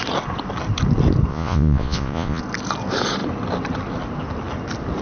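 Close-miked chewing and crunching of a mouthful of raw bitter gourd and other food, with many short sharp crunches and mouth clicks, loudest between about a half and one and a half seconds in.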